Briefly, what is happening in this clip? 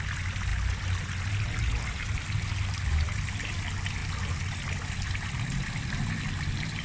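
Garden fountain's water trickling and splashing steadily, over a fluctuating low rumble.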